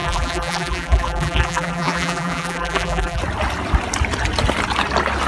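Shallow seawater lapping and trickling among shoreline rocks and pebbles, a steady wash dotted with small splashes and clicks.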